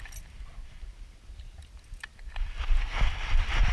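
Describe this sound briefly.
Dog moving with a chest-harness camera mount: rapid knocking and rattling from its footfalls and the loosely strapped, swinging camera mount.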